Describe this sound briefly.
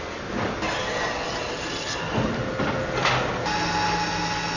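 Band saw running and cutting through whole frozen tuna, a steady machine noise with a hissing rasp from the blade in the frozen fish, amid other factory machinery.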